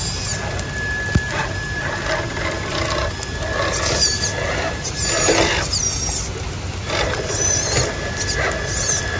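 Drivetrain of an MST radio-controlled scale rock crawler working as it creeps up wet rock: a steady thin whine with clicking and gear noise, and one sharp click about a second in.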